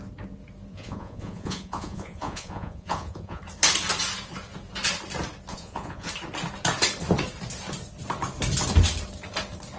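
Dachshund puppies play-fighting: claws scrabbling and clicking on a tiled floor and a plastic step stool, with a few louder knocks and small puppy noises mixed in.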